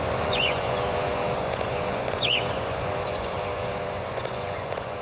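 Outdoor wildlife calls: a low chirping call repeated in short even pulses, with two brief high falling bird chirps.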